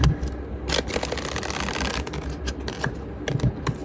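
Tarot cards being shuffled by hand: a dense run of flicking card edges about a second in, then scattered light clicks and taps of the cards.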